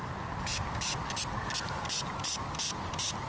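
Small pump-spray bottle spritzing liquid onto a freshly dug, dirt-covered coin to rinse it. After about a second, a rapid run of short sprays, two or three a second.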